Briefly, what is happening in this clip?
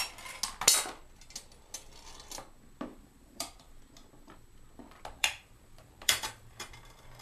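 A homemade chain-reaction machine running, with balls and marbles rolling through cardboard tubes and along metal rails.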